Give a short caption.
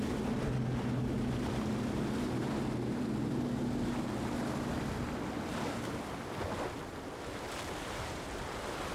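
Twin Yamaha 300 outboards on a center console boat running at speed with a steady drone, over the rush of spray and breaking waves.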